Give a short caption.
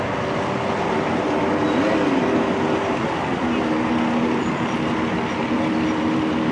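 Two-stroke stand-up jet ski engine running, its pitch wavering up and down as the throttle is worked.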